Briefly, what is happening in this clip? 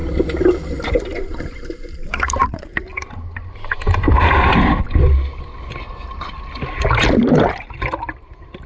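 Sea water splashing and gurgling close around the microphone as a swimmer moves through the water.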